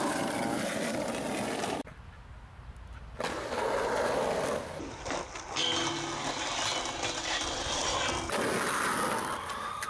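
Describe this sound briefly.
Skateboard wheels rolling on concrete, with knocks and clacks of the board, over several short takes that cut in and out abruptly.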